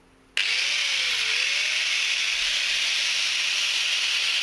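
Angle grinder with a thin 1.6 mm metal-cutting disc cutting into a hard, treated wooden railway sleeper. It is a loud, steady grinding whine that starts abruptly about half a second in.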